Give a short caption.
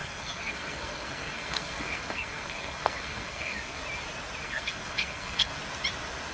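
Pied avocets calling faintly: a run of soft, repeated chirping calls.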